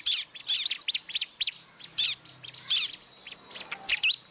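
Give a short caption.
Bar-winged prinias (ciblek) chattering noisily: a dense run of high, repeated chirps broken by fast rattling trills. This is the agitated 'ribut' ciblek call used as a lure to draw wild ciblek in.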